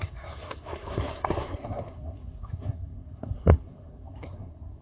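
Shallow lake water sloshing and splashing around a wading American Staffordshire Terrier's legs, busy at first and dying down after about two seconds, with one louder thump a little later.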